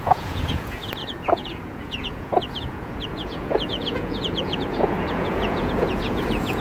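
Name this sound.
chicks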